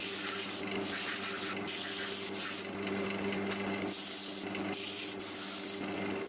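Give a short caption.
Wood lathe running with a steady motor hum while a hand tool or abrasive is held against the inside of a spinning wooden bowl, giving a continuous dry scraping rasp.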